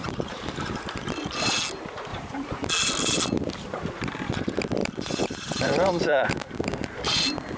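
Fishing reel worked against a big fish on the line, its mechanism whirring in several short spells among small handling knocks. A brief voice comes in about six seconds in.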